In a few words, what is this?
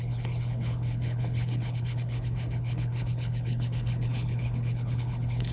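colored pencil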